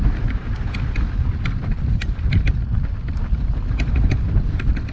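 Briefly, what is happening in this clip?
Wind rumbling on the camera's microphone as a mountain bike rides a dirt and gravel trail, with many scattered sharp clicks and rattles from the tyres and bike going over the rough ground.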